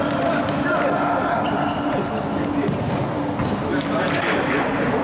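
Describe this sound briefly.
Indistinct voices and shouts echoing in a large indoor sports hall during a futsal game, with scattered sharp knocks of the ball being kicked.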